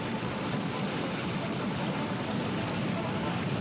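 A loud, steady rushing noise with no clear pitch or rhythm.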